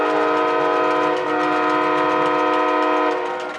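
Arena goal horn sounding for a home goal: one loud, steady chord of several tones held that fades away about three seconds in.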